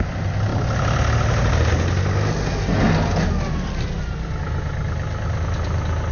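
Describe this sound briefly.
John Deere loader tractor's diesel engine running under load while pulling a stranded limousine.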